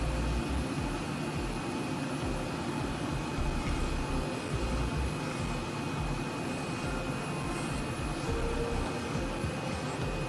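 CNC flatbed knife-cutting plotter running, a steady machine roar with low rumbling surges as its tool heads travel over a printed box sheet.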